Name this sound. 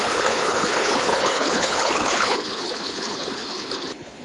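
stream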